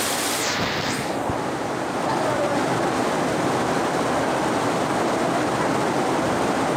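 Heavy rain pouring down steadily, a dense even hiss that thins briefly about one and a half seconds in.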